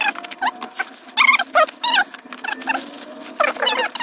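Scissors cutting through a plastic mailer bag and the packaging being pulled open, heard as a few short rustling, squeaky bursts of plastic.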